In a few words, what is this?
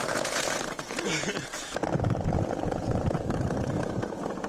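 skateboard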